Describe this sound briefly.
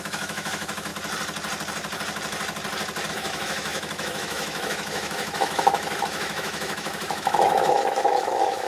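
Bosch Tassimo pod coffee machine brewing tea from a T-disc: its pump buzzes steadily as hot water is forced through the disc and tea runs into the glass.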